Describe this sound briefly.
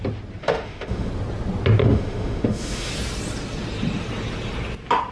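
Eggs and plastic parts of a Bomann egg cooker being handled, making light clicks and knocks.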